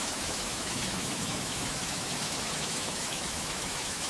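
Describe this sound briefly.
Heavy rain pouring steadily, a dense, even hiss of countless drops.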